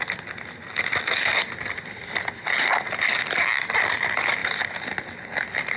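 Gift wrapping paper crinkling and tearing as it is pulled off by hand: a run of quick rustles and rips, busiest from about two and a half to four seconds in.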